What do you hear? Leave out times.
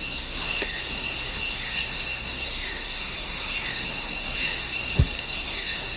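Night-time insect chorus: several steady, high-pitched trills.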